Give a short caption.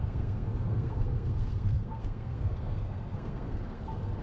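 City street traffic heard from a moving bicycle, with a heavy, uneven low rumble of wind on the microphone.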